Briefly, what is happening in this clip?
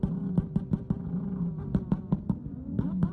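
Several motorcycle engines are held flat out on the rev limiter, making a steady, high-revving drone.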